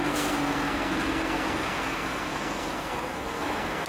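City road traffic: cars and a coach running past, a steady noise with a low engine hum that fades out about halfway through.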